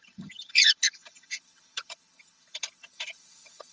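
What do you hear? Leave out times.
Scattered small clicks and taps of kitchen work.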